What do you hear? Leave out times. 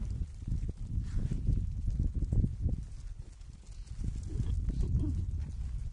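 Outdoor microphone noise: an uneven low rumble that swells and dips, with scattered small knocks.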